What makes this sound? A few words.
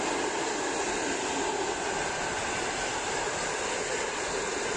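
passenger train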